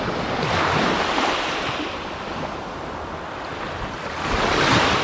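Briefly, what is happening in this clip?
Small waves breaking and washing up a sandy beach.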